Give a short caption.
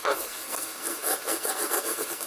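Pencil drawing on paper, faint.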